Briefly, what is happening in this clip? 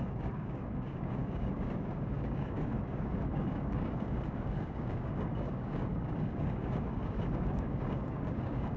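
A car driving along a forest road, heard from inside the cabin.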